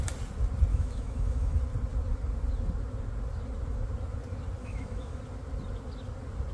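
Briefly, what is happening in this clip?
A disturbed honeybee swarm buzzing steadily all around, the bees agitated after being knocked from their branch.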